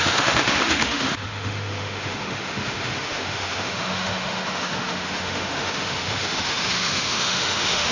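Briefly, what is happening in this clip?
Hornby OO-gauge model steam locomotive running on the layout's track.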